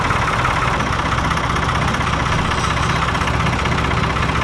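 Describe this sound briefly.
Tractor diesel engine idling steadily at a boat launch.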